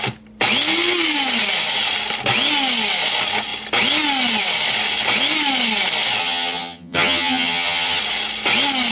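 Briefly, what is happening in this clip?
Small electric blender pulsing dried chilli peppers into powder: about eight short bursts, each motor whine rising and falling.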